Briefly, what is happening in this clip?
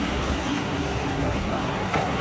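Diesel engines of an excavator and a dump truck running steadily.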